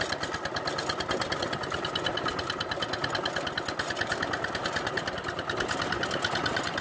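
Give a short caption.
Two-wheel walk-behind tractor's single-cylinder diesel engine running steadily with fast, even firing pulses as it pulls a rotary tiller through wet paddy mud.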